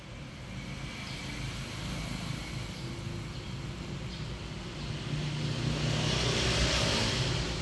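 A low engine rumble from a passing vehicle, swelling to its loudest about five and a half to six and a half seconds in and then easing.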